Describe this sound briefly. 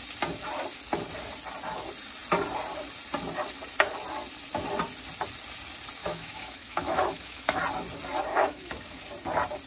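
Sliced onions and bell peppers sizzling in oil in a frying pan, with a spatula scraping and knocking against the pan at irregular moments as they are stirred.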